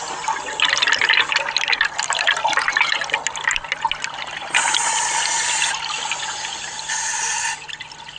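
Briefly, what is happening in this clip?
Scuba diver breathing through a regulator underwater.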